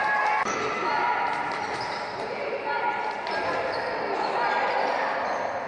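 Basketball game sounds in a sports hall: a ball bouncing on the wooden court amid players' and spectators' voices, with a short, loud outburst of voices right at the start.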